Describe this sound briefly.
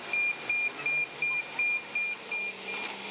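Caterpillar crawler excavator's diesel engine and hydraulics running steadily.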